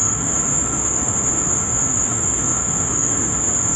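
A steady high-pitched whine over an even background hiss, unchanging throughout, with no distinct handling sounds.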